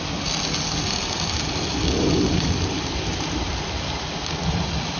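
Burgers and onion slices sizzling on a cast iron griddle over low heat: a steady crackling hiss, with a couple of faint ticks.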